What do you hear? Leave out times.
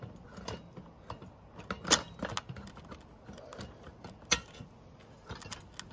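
Scattered metal clicks and clanks as a chainsaw's bar and chain are slid into and positioned in the chainsaw mill's steel bar clamp by hand.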